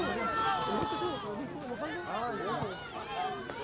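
Football spectators shouting and calling, many voices overlapping at once, with one drawn-out call about half a second in.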